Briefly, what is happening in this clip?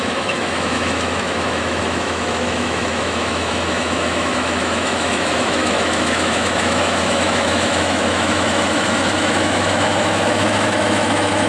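John Deere tractor pulling a John Deere round baler while baling hay.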